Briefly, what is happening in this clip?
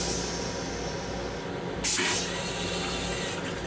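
Flush cycle of the M7 railcar's stainless steel toilet.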